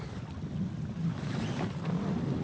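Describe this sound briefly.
Wind buffeting the microphone on a sailboat's deck, a steady low rumble. Over it come short clicks and rustling as the mainsail is pulled down the mast by hand and its cloth gathered.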